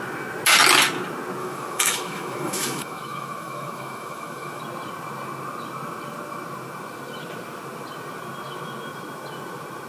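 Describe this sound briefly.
Small hard clicks and taps from handling laptop parts, the power button boards and the plastic and metal chassis.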